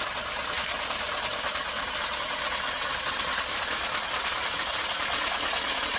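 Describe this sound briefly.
Truck diesel engines idling at night under a steady, loud hiss, with a low engine rumble beneath and no distinct events.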